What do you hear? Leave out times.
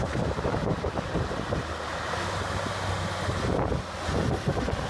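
Caterpillar 320C excavator driving on its steel tracks: irregular metallic clanks of the track chain over the steady running of its Cat 3066 six-cylinder diesel engine.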